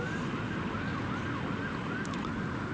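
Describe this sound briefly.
A faint emergency-vehicle siren in a fast yelp.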